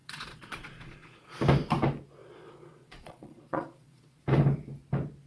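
Paint tubes and a palette knife being handled: a handful of separate clunks and rustles, the loudest about a second in and again about four seconds in, over a faint steady hum.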